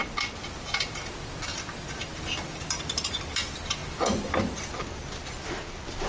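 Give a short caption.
Irregular metallic clicks, clinks and light knocks as a new rear drum brake shoe and its hold-down pin and springs are worked into place against the steel backing plate.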